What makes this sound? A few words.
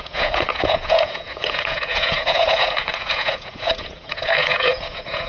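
camera handling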